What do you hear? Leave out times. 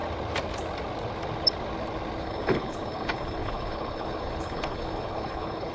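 Small boat motor running steadily at trolling speed, a constant hum with a faint steady tone. A few short knocks sound over it.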